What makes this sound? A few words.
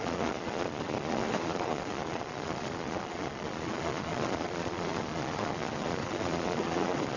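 wind noise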